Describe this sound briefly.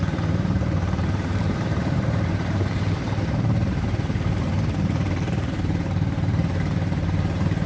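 A wooden river boat's engine running steadily underway, an even, unchanging low-pitched hum.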